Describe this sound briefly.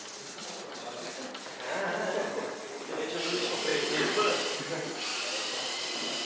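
Indistinct background talk of several people over a steady hiss, with no clear words.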